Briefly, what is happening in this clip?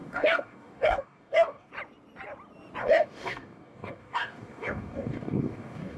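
A dog barking in a string of short, sharp barks at an irregular pace.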